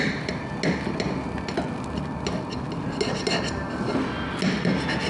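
Fork and knife cutting French toast on a plate, with about ten irregular clinks of the metal cutlery striking the plate.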